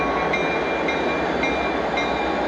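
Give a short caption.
Canadian National diesel locomotives leading a train past at close range: steady engine and rail noise with no letup.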